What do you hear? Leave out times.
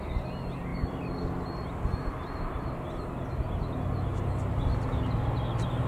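Electric freight train approaching, its low rumble growing steadily louder.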